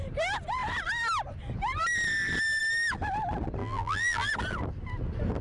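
People shrieking and screaming with laughter, in high rising-and-falling cries. About one and a half seconds in comes one long, steady, high-pitched scream lasting over a second, with a low car-cabin rumble underneath.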